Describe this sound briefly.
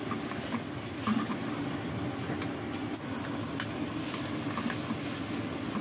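Spice paste sizzling as it fries in hot oil in a metal kadai, with a metal spoon scraping and clicking against the pan at irregular moments as it is stirred.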